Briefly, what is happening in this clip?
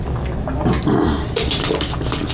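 A person drinking from a bottle: faint sips, swallows and mouth noises, with scattered light clicks.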